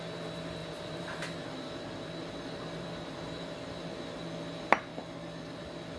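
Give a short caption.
Steady machine hum with a faint tap.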